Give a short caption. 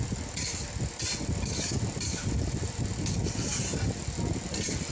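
Flat steel spatula scraping and stirring a thick masala paste frying in a steel kadai, in short irregular strokes, over a steady low hum. The masala is being fried until the oil separates.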